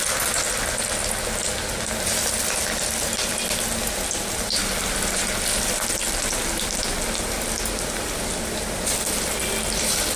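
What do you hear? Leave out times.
Moong dal pakoda batter deep-frying in hot oil in a kadai.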